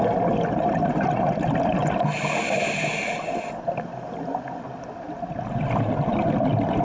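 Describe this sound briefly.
Scuba diver breathing through a regulator underwater.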